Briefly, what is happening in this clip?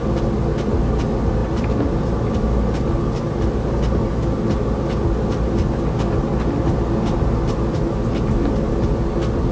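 Steady low rumbling room noise with a constant hum.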